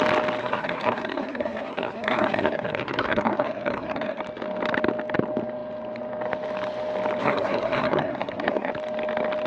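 Stick vacuum running on carpet with a steady motor whine, its floor head sucking up a spilled granular mess with a constant crackle and rattle of debris pulled through the head.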